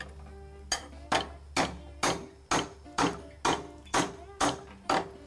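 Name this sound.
mallet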